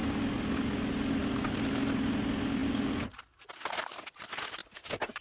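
A steady machine hum that cuts off suddenly about three seconds in, followed by crackling and tearing as a cardboard backer and masking tape are peeled off a truck cab's sheet-metal panel.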